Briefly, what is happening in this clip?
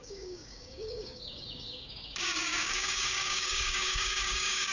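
Birds singing and chirping in the background, with small sharp clicks as the lamp's thin metal clips and fibre plate are handled.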